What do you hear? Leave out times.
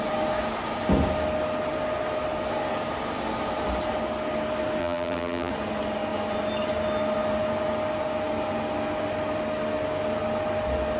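Powered-up Daewoo (Doosan) Puma 400B CNC lathe running with a steady mechanical hum and a constant whine.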